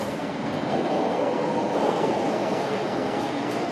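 Steady rumble of a CTA 'L' train running through the station, swelling a little about a second in.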